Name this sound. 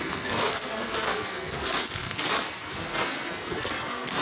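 footsteps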